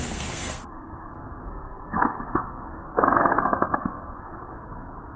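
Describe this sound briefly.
A gecko's sharp defensive clicks.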